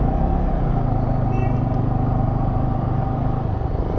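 Motorcycle running steadily on the road: a continuous engine hum over road noise.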